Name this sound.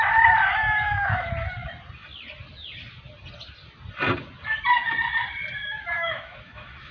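rooster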